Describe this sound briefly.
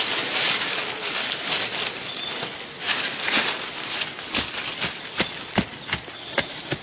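Hand sawing through a wooden pole laid across a stump.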